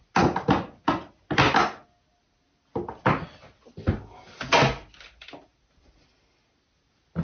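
Irregular knocks and thumps of a small electrical box and hand tools bumping against pine wall paneling while the box is held in place for mounting. About nine knocks come in two bunches a little over a second apart, the loudest one in each bunch near its end.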